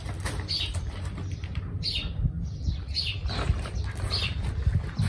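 Slow footsteps crunching on gravel, about one step a second.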